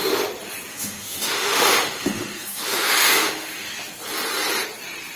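A boy blowing up a latex balloon by mouth: four long puffs of breath pushed into it, roughly one every second and a half, with quieter gaps as he draws breath between them.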